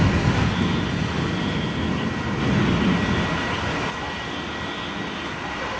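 Thunder rumbling: it breaks in suddenly, swells again about halfway through, then dies down.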